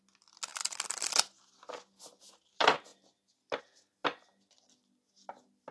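A large deck of oracle cards being shuffled by hand: a quick flurry of cards flicking against each other about half a second in, then a string of separate sharp taps as cards drop onto the pile, the loudest about two and a half seconds in.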